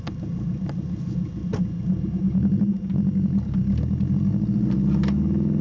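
Subaru flat-four engine working hard up a rough dirt hill climb, heard from inside the cabin, its note climbing from about four and a half seconds in as it revs up. A few sharp knocks and rattles come through as the car goes over the ruts.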